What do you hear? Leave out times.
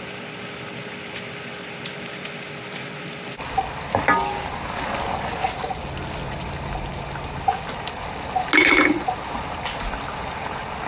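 Spoon stirring and scraping in a stainless steel pan of onions, olives and sauce.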